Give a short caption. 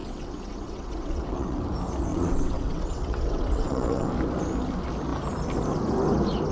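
Backyard ambience: scattered bird chirps over a steady background hiss and low hum, with the glossy pages of a magazine being handled and turned.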